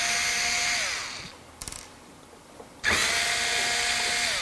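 Cordless drill-driver backing screws out of a metal power-supply end cap. It makes two runs of steady motor whine, each about a second and a half long, and each winds down in pitch as the trigger is released. A small click comes between the two runs.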